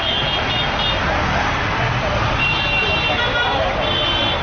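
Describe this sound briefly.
Busy city street traffic: a steady bed of auto-rickshaw, motorcycle and car engines with crowd voices.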